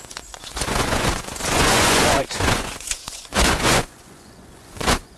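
Crackling, rustling handling noise as labels are pulled off a bare-rooted blackcurrant bush. A long stretch about half a second in is followed by three short crackles.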